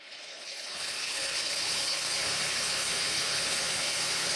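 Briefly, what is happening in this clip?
Zoje ZJ7000E industrial sewing machine running at speed with the presser foot up and no fabric, driving its bobbin winder to fill a bobbin.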